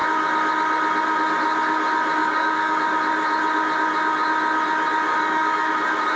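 A 1955 Meuser metal-turning lathe running under cut, turning an aluminium workpiece: a steady whine of several held tones over an even cutting hiss.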